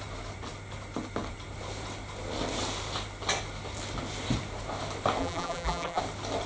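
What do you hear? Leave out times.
A paintbrush dabbing and stroking a white coating onto a model railway layout.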